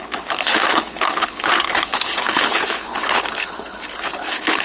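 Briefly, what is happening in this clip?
Clear plastic blister packaging crinkling and crackling as it is handled and pulled open by hand, with irregular crunches and crackles.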